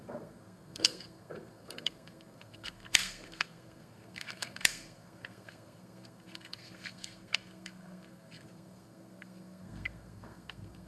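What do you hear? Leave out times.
Small sharp clicks and snaps of a die-cast metal toy Land Rover Defender's hinged doors being swung open and pressed shut, with light handling knocks.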